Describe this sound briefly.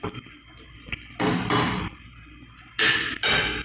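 A metal spoon scrapes and knocks against an aluminium pot of thick, simmering canjica in a few separate stirring strokes.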